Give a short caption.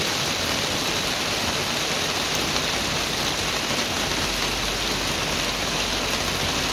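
Steady rain falling, an even, continuous hiss with no breaks or changes in loudness.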